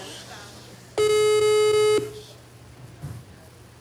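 Outgoing phone call ringing over a mobile phone's speakerphone: a single steady one-second beep of the ringback tone, meaning the call is ringing and has not been answered.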